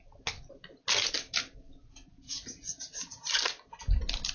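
Trading cards being flicked through by hand: an uneven string of short clicks and slides of card on card, with a dull low thump near the end.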